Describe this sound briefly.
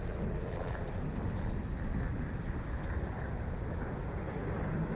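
Wind buffeting the microphone of a camera mounted on a swinging Slingshot reverse-bungee ride capsule: a steady low rumble.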